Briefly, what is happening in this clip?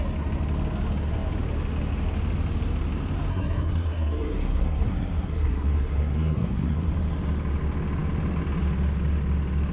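A city bus running close alongside in street traffic, heard together with wind rumbling on the microphone.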